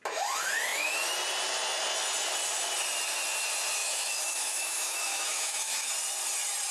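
Metabo KGS18 LTX 216 18-volt cordless sliding compound miter saw cutting once through a wooden board. Its motor spins up with a rising whine about half a second in and holds a steady pitch through the crosscut. The pitch falls away as it winds down near the end.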